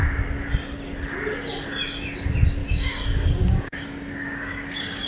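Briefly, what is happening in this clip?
Crows cawing and parrots screeching in bouts of harsh calls, over a faint steady hum and a few low rumbles.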